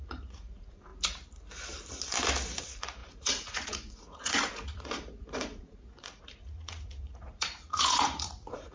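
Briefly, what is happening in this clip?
Braised crab eaten close to the microphone: shells cracking and crunching in many short bursts, with chewing in between.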